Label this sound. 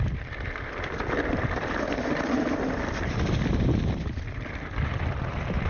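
wind noise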